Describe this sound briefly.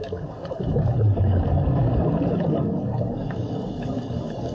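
Underwater sound of a scuba diver's regulator.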